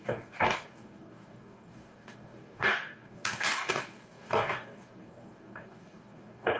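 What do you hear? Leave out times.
A deck of tarot cards being shuffled and handled: irregular snaps and short clusters of quick crisp card flicks with quiet gaps between them.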